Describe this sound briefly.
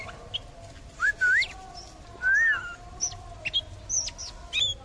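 Oriental magpie-robin singing: a string of clear, varied whistled notes, some rising and some falling, with quicker high chirps in between.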